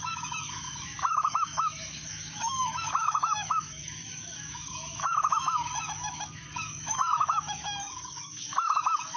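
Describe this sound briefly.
Zebra dove (perkutut) cooing.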